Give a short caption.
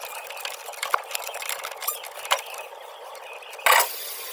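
Scattered light clicks and rustles of old electrical wires being handled with gloved hands at a refrigerator compressor.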